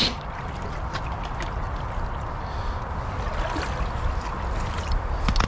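A short splash of water just after the start, then gurgling water with scattered small clicks and knocks over a steady low rumble.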